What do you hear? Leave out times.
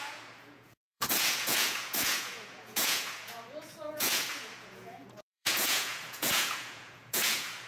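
Rifle shots from several shooters firing at irregular intervals, about ten in all.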